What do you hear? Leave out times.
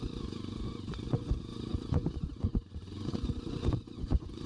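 Dirt bike engine running while the bike climbs a rocky trail, with frequent knocks and clatter as it rides over rocks.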